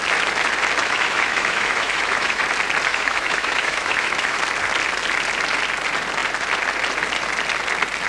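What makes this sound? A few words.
applause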